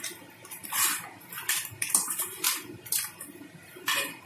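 Crab pieces being mixed by hand into a wet masala paste in a metal bowl: irregular wet rustling of the paste, with the shells clicking against the bowl.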